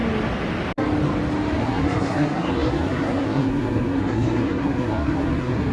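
Busy shopping-mall ambience: a murmur of background voices, with one voice briefly at the start. After an abrupt cut about half a second in, a steady hum runs under the noise.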